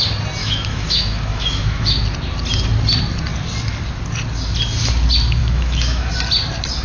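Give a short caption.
A cat biting and chewing grilled chicken pieces off a wooden skewer.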